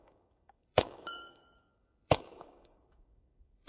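Four suppressed shots from a Ruger 22/45 Lite .22 pistol fitted with an Aklys Defense Kopis suppressor, evenly spaced about a second and a quarter apart. A steel target rings briefly just after the second shot.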